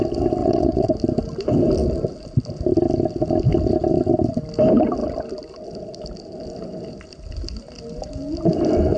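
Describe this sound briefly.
Water recorded underwater.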